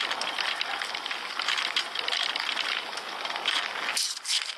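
Carrera e-bike's tyres rolling over a gravel and dirt path: a steady crunching crackle of small stones under the wheels, easing off briefly near the end.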